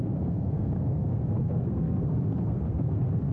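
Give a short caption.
Steady rush of airflow over the microphone of a camera mounted on a hang glider's wing in flight: a deep, even wind roar.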